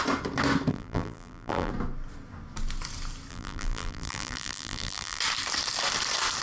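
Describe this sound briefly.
Hockey card packs being ripped open: wrappers tearing and crinkling in repeated bouts, with sharp clicks of cards and cardboard being handled in between.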